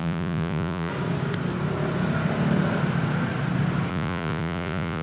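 Steady background motor-vehicle noise: a low rumble with a hiss, swelling a little in the middle.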